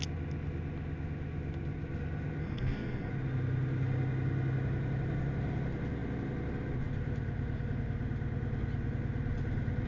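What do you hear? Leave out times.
Mercedes-Benz Citaro city bus engine idling steadily while the bus stands, its low hum swelling slightly now and then.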